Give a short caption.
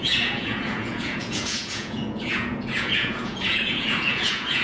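Several budgerigars chattering nonstop, a dense run of short, sharp chirps and scratchy calls.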